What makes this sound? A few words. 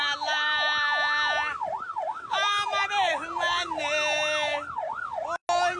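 siren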